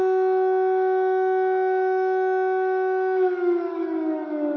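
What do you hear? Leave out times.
Air raid siren sounding.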